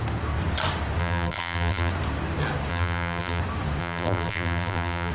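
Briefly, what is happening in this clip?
Plastic parts of a Hanabishi electric kettle's power base being fitted back together by hand: a few sharp clicks and knocks.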